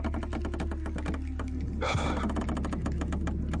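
Rapid, even mechanical-sounding clicking, over a steady low drone, with one short louder hit about halfway through.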